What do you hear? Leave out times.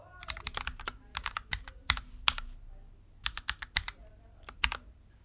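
Mechanical keyboard with Gateron Oil King v2 linear switches being typed on in spurts of rapid keystrokes with short pauses between.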